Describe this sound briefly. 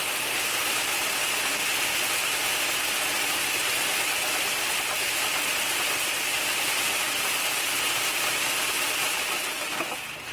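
Homemade motor-driven flail thresher, a plywood drum turned by an electric motor through a V-belt, starting up and running loudly as it beats rye heads.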